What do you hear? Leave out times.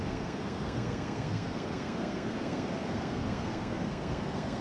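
Wahkeena Creek rushing and splashing over rocks below Wahkeena Falls, a steady, unbroken sound of white water.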